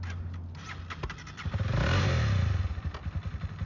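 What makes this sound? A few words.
motorcycle engine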